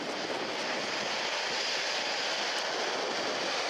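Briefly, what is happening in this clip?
Freight train of open box wagons behind a Class 66 diesel locomotive passing close by.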